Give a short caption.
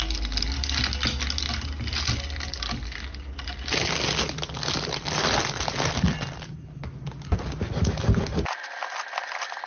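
A metal stirrer clinking against ice in a small enamel cup of iced coffee.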